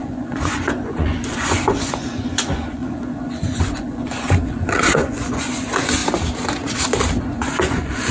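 Painted paper pages of a concertina-fold journal rustling and crinkling as they are unfolded and smoothed flat by hand, with scattered sharp paper ticks. A faint steady hum sits underneath.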